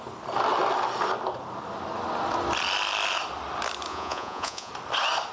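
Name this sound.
cordless drill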